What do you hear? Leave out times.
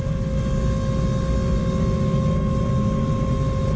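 Inside the cabin of a 1999 BMW 535i, its V8 revs climb and drop again and again as the car is driven sideways. A steady high whine runs under the engine throughout, from the electric pump that cools the limited-slip differential.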